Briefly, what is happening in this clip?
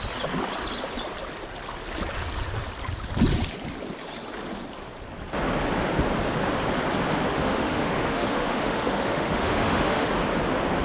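A kayak paddle splashing a few strokes in calmer river water.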